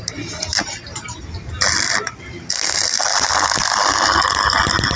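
Stick (shielded metal arc) welding on a square steel tube: a few short scratches and a brief sputter as the electrode is struck, then about three seconds in the arc catches and burns with a steady, dense crackle.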